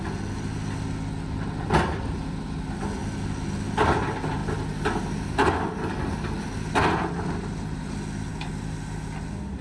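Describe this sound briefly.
Heavy diesel machinery at work loading a dump truck: engines running steadily.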